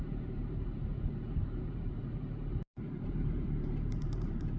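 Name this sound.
rumble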